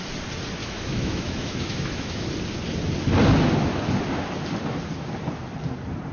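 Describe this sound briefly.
Thunderstorm.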